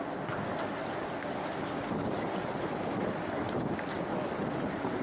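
Wind buffeting the microphone over a tug's engine running steadily and river water, getting gustier from about two seconds in, with a few light knocks.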